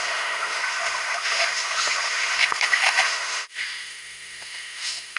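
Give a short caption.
Pool water sloshing and gurgling around the camera at the waterline.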